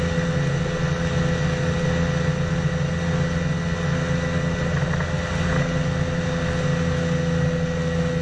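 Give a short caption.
Engine and pusher propeller of a flying inflatable boat, a weight-shift microlight with an inflatable hull, running steadily in cruising flight: an even drone of several held tones.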